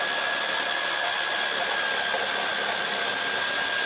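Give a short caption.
Black+Decker corded jigsaw running and sawing through a wooden plank: a steady motor whine with the blade cutting the wood.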